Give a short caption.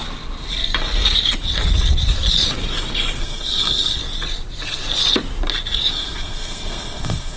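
Solid bamboo rod rubbing and scraping against a notched wooden bending tool as it is worked by hand over a heater, with a few sharp wooden knocks.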